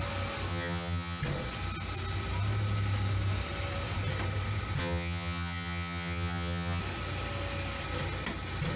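Nickel Plate Road 765, a Lima-built 2-8-4 Berkshire steam locomotive, standing with steam up: a steady hiss and hum with a thin high whine. A few sharp clicks break in, the sharpest near the end.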